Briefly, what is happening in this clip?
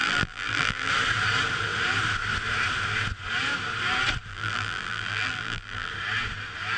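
Two-stroke race snowmobile engine heard from the rider's helmet camera under hard riding, its pitch rising and falling again and again as the throttle opens and closes, with wind rush on the microphone.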